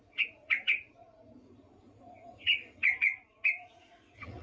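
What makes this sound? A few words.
bulbul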